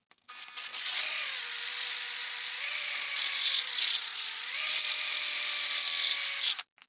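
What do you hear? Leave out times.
Cordless drill spinning a wooden tool handle while sandpaper is held against it: a steady motor whine with a hiss of sanding.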